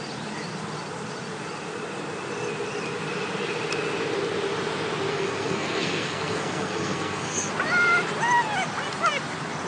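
A puppy gives a few short, high whines about seven and a half to nine seconds in, over a faint steady background hum.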